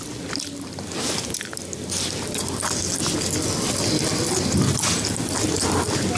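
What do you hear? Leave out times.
A person chewing and biting food, with many small crisp crunches.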